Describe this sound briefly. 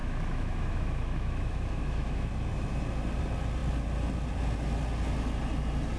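JCB 116D single-drum road roller's diesel engine running steadily with a deep low rumble as the machine drives along.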